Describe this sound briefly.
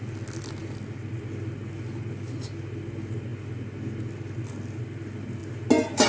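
A steady low mechanical hum runs under spoon-mixing of hot water into rice flour in a ceramic bowl.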